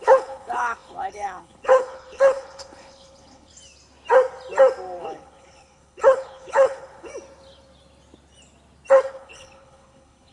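A dog barking repeatedly, about eight sharp barks mostly in pairs a couple of seconds apart, with a short run of whining yips about a second in.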